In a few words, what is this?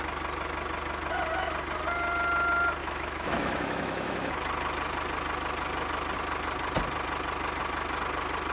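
tractor engine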